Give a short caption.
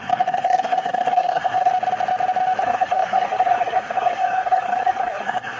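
Shortwave radio static from a QFX portable cassette radio, with a single steady tone over the hiss.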